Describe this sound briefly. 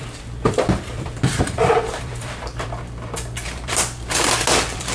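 Plastic wrapping and a plastic bag crinkling and rustling in irregular bursts as a new LCD monitor is handled in its styrofoam packing, with a few light knocks.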